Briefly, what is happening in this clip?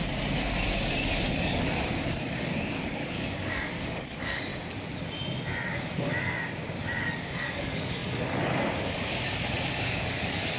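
Birds calling.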